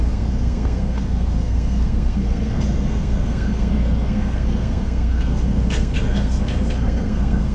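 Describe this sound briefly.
Electric commuter train running at speed, heard from inside the passenger car: a steady, loud low rumble of wheels on rail.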